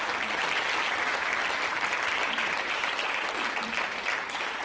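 Audience applauding steadily in welcome for a speaker.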